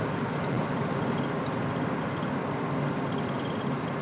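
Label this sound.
car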